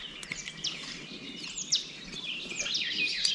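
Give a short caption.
Small songbirds chirping and calling over quiet outdoor ambience, with many short falling chirps.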